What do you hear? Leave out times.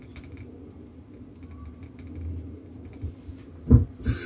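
A knock.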